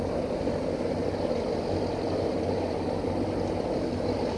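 Motorboat engine running steadily at low speed, an even drone.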